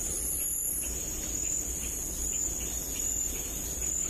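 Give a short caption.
Insects in forest undergrowth making a steady, high-pitched continuous drone.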